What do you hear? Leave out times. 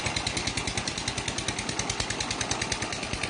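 Diesel engine driving a tubewell pump, running steadily at an even speed.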